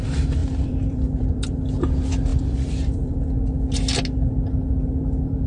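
Mouth sounds of eating: chewing, then a short sip through a drinking straw about three and a half seconds in, with a few small clicks. Under them runs a steady low hum of a car's running engine heard inside the cabin.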